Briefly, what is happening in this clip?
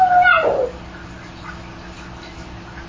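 A dog howling and crying. There are three long wails that start high and slide down, with shorter whining cries between them, over a steady low hum.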